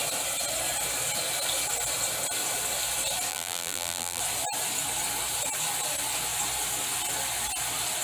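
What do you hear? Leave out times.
Cold water running steadily from a kitchen faucet into a metal saucepan as it fills.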